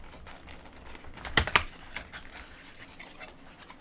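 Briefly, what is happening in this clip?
Shrink wrap being torn off and a cardboard trading-card box opened by hand: crinkling and tearing of plastic and card, with scattered sharp clicks and knocks.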